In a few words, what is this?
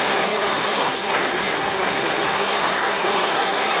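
hand dryer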